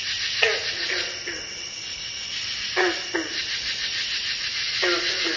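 Night ambience: a steady, rapidly pulsing high insect chorus. A short animal call stands out about half a second in, then comes in pairs about two and a half and four and a half seconds in.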